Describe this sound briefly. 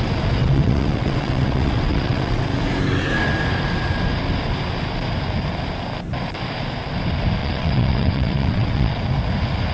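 Twin-engine widebody jetliner's turbofans at takeoff thrust through the takeoff roll, rotation and lift-off: a loud, continuous jet rush with a steady high whine over it.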